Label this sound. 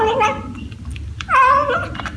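kitten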